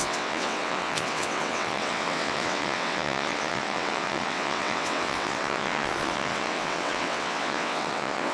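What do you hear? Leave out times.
Shallow river riffle rushing steadily over stones.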